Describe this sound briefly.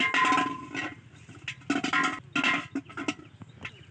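Large aluminium cooking pot knocked and scraped as it is handled on the ground, clanking with a ringing tone in four or five separate bursts.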